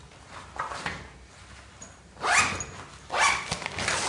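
A fabric hanging toiletry bag being folded and rolled up by hand, with soft rustling and two short, loud scraping strokes about two and a half and three and a half seconds in.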